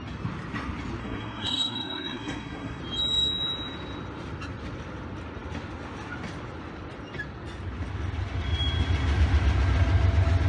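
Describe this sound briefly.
Freight train tank cars rolling past, wheels clicking over the rail joints.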